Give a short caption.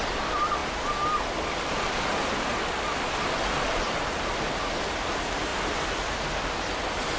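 Sea surf washing ashore.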